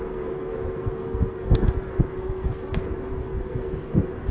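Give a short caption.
Electric scooter motor whining at a steady pitch while riding, with frequent knocks and rattles from the scooter over the road surface.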